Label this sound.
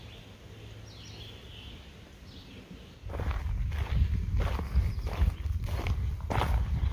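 footsteps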